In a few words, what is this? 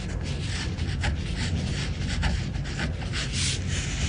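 marker pen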